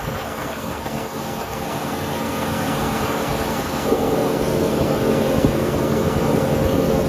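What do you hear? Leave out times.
Outboard motor driving a motorboat at speed, with a steady engine drone over the rush of water from the hull and wake.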